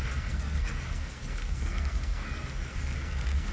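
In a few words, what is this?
wind noise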